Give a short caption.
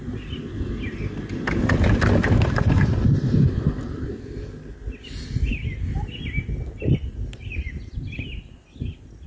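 Doppelmayr chairlift's chair passing under a tower's sheave assembly.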